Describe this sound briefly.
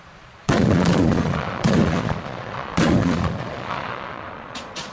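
Military rifle shots from a firing line.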